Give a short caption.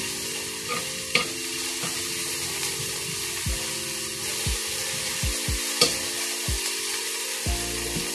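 Food sizzling in hot oil in a wok, stirred with a metal spatula that scrapes and taps against the pan now and then.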